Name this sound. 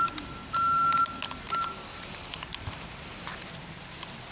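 reversing alarm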